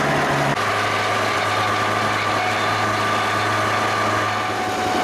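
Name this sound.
engine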